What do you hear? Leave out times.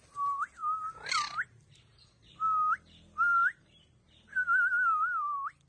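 Alexandrine parakeet whistling: a run of short, clear whistles, most ending in a quick upward flick.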